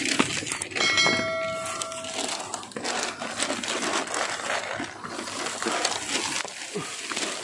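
Footsteps and rustling from a handheld camera being carried up concrete steps, with faint voices. About a second in, a steady pitched tone is held for over a second.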